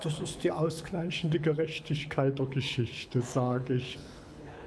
Produktion: Deutschlandradio Kultur/Norddeutscher Rundfunk 2009